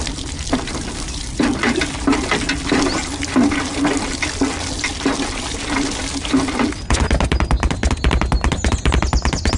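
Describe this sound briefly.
Miniature hand pump worked by its lever, with repeated clicks and squeaks from the handle.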